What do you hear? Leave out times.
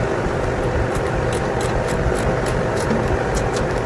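Steel hand tools, a wrench and a ratchet, clinking and clicking against metal as bolts are worked, over a steady machinery rumble.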